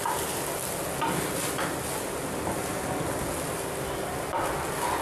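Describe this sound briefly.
Spatula stirring and turning rice in a nonstick kadai, with a faint sizzle and about six light knocks of the spatula against the pan.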